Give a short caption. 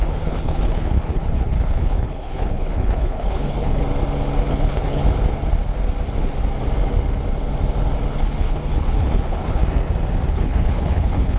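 Wind noise rumbling on the microphone of a moving motorcycle, over the Yamaha Tracer 9 GT's 890 cc inline-three engine running at road speed.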